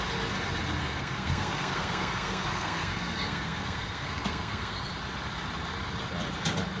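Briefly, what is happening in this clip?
Engine of a tracked crawler carrier running steadily as it reverses down onto a steel ferry.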